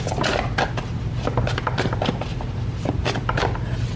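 Tarot cards being shuffled by hand: a quick run of light, irregular card snaps and clicks.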